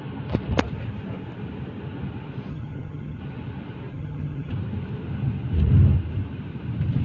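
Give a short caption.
Road and engine noise inside a moving car's cabin: a steady low rumble.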